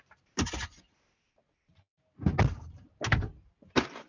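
A series of heavy thumps and knocks in a small room, four in all, the later three coming close together in the second half.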